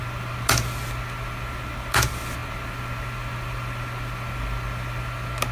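Computer mouse button clicking: two sharp clicks about a second and a half apart, then a faint third near the end, over a steady low hum.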